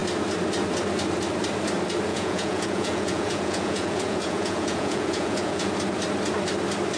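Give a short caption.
Pieces of dough cooking in a pan: a steady hiss full of fine crackles, with a low steady hum beneath.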